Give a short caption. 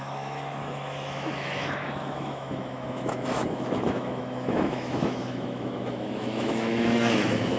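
Motorbike engine on the road.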